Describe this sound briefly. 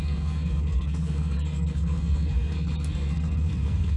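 Engine of a 1500-horsepower Chevrolet S10 street truck running with a steady, deep rumble while the truck moves slowly, heard from inside the cab.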